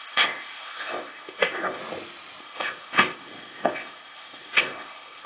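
Metal spatula stirring and scraping cut French beans around a metal pot, a sharp scrape every second or so at uneven intervals, over a low sizzle as the beans sauté in the spice masala.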